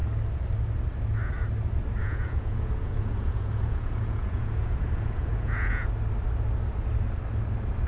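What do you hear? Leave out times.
Steady low rumble of wind buffeting the microphone.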